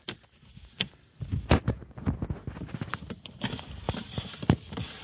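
Footsteps and rustling in dry grass with handling noise: a run of irregular soft knocks and crackles.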